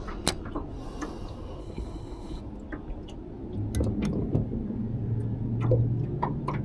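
Scattered small clicks and taps of fishing gear being handled in an aluminum jon boat, with faint water sounds. A faint steady low hum comes in about three and a half seconds in.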